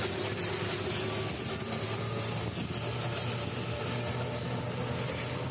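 Passenger train carriages running past on the track, with a steady engine hum underneath. The last carriage goes by near the end.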